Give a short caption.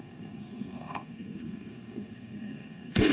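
Steady high-pitched insect chirring.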